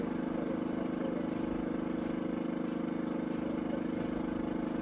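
A heavy vehicle's engine idling: a steady low hum with a fast, even pulse.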